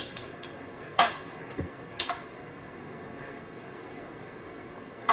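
Hands kneading and mixing ground beef in a mixing bowl, with a handful of sharp, irregular knocks and clicks as the bowl is worked.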